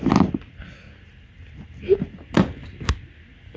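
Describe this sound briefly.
A few sharp taps and clicks of small plastic Littlest Pet Shop figures being handled and set down on a wooden floor, spaced out with quiet gaps between.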